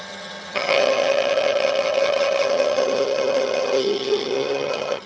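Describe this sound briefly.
Warco WM180 mini lathe running steadily.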